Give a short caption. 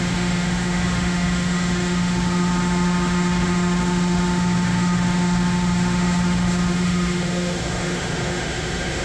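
Steady machine hum from a DMG Mori NTX 1000 CNC mill-turn centre, made of several tones.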